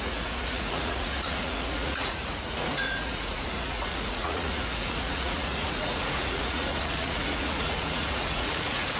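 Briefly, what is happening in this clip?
Gas stove burner flame hissing steadily under a pot of water.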